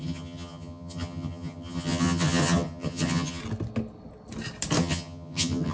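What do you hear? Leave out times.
Dungeness crab leg shells cracking and snapping as the sharp leg tips are broken off by hand: a run of irregular sharp cracks and clicks.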